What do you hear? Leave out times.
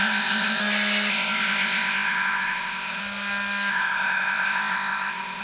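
Electric detail sander with a triangular pad running steadily while sanding a wooden window sash: a constant motor hum with a buzzing overtone, its pitch wavering slightly.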